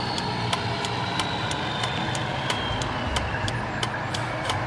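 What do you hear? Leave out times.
Truck driving noise from inside the cab: engine and road noise running steadily.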